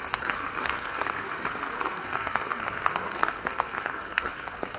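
Audience applauding, a dense, even clapping from many hands that eases slightly near the end.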